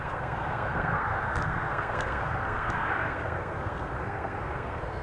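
Highway traffic: a broad rushing noise of a passing vehicle that swells about a second in and eases after about three seconds, over a low rumble.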